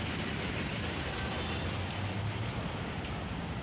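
Road traffic noise: a car driving past on the street, its tyre and engine noise easing off over a few seconds.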